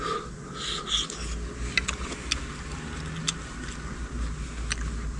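Someone eating from a metal pan with chopsticks: scattered sharp clicks of the chopsticks against the pan and soft chewing sounds, over a steady low rumble.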